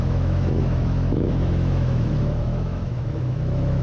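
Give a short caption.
ATV engine running and revving, its pitch rising and falling in several quick revs over a steady low drone.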